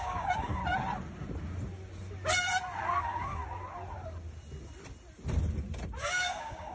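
Three long, shrill, wavering cries, one at the start, one about two seconds in and one near the end, over the low running of the open safari jeep's engine.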